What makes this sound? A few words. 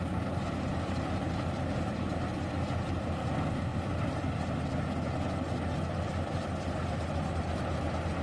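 combine harvester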